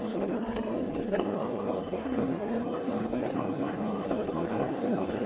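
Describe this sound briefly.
Riding noise from a Rad Power Bikes RadMini electric bike on the move: steady wind and tyre rush.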